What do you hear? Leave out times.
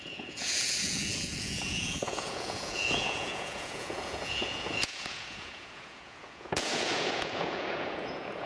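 Katan Thunderking firework going off on the ground.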